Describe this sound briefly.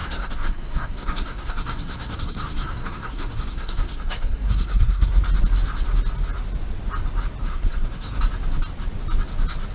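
Felt nib of a Twinmarker alcohol marker rubbed quickly back and forth on bristol card, a fast, even scratching of short strokes, as the ink is worked into a gradient.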